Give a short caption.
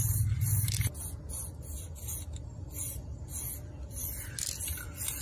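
Scattered clicks and scrapes.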